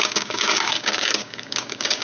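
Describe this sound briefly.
A clear plastic packet of die-cut paper pieces being handled and rummaged through.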